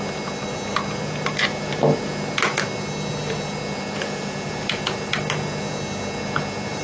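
Sharp plastic clicks and light knocks as a dual-mode LED torch is handled and switched between its top LED and its LED bank, about a dozen spread unevenly, with a duller knock about one and a half seconds in.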